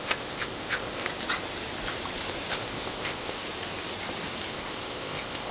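Steady outdoor hiss with scattered faint high chirps. About five seconds in, a Welsh springer spaniel puppy gives a short whimper, followed by a sharp click.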